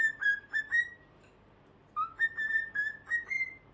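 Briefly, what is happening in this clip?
Cockatiel whistling the same short phrase over and over.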